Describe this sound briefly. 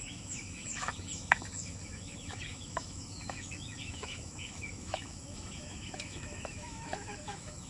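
Chickens clucking in short, scattered calls, with quick high chirps over a steady high insect drone.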